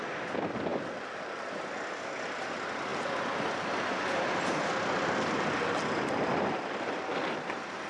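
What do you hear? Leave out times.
Diesel semi-trucks running at a truck stop fuel island: a steady wash of engine and traffic noise.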